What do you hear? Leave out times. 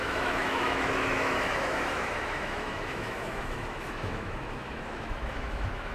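City street ambience: road traffic going by.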